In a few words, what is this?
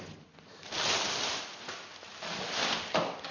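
plastic bag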